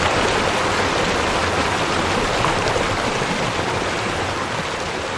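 River water rushing steadily, an even hiss of flowing water that slowly fades away in the second half.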